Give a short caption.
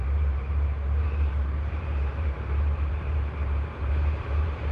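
JR Freight DD51 diesel-hydraulic locomotive with twin V12 engines, running as it hauls a container freight train slowly past.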